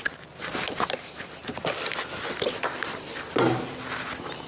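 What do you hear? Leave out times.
Handling noise from a Vevor portable bandsaw being fitted back onto its steel stand.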